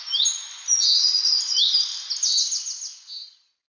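Bird singing: a quick series of high chirps and whistles with a fast run of short falling notes near the end, stopping about three and a half seconds in.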